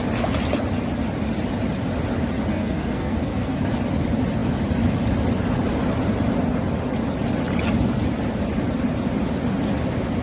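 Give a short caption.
Sea waves washing in over a rocky shore, water rushing and trickling between the stones in a steady rush, with a few brief louder surges.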